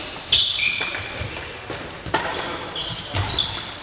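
Badminton doubles rally on a sports-hall floor: sharp racket hits on the shuttlecock, short high squeaks of court shoes on the floor and the thuds of footsteps, echoing in the hall.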